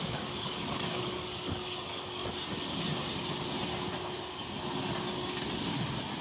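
Express train's passenger coaches passing close by at speed: a loud, steady rush of wheels on rail and wind, with a faint steady whine through most of it.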